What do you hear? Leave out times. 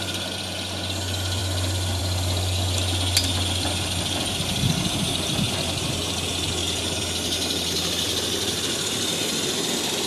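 A 16 mm scale live-steam garden railway locomotive running with a train of coaches: a steady hiss of steam with the rattle of wheels on the track.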